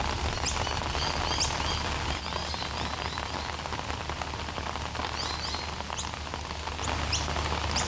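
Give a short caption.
Steady rain falling.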